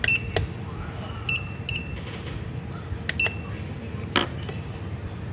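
Keypad beeps from a remote-control code duplicator as its buttons are pressed to bring up frequency-detect mode: four short high beeps, spread over about three seconds, with a few sharp plastic key clicks between them.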